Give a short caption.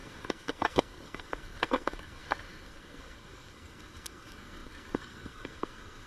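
Mountain bike clattering over a bumpy dirt trail: irregular sharp knocks and rattles from the bike, in clusters, over a low rumble of tyre and wind noise.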